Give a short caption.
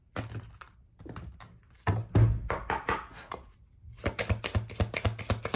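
An oracle card deck being shuffled by hand: a few sharp knocks of cards against each other.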